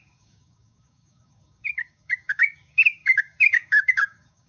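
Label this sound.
bulbul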